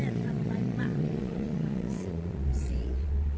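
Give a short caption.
A motorcycle engine running close by, with a steady low drone.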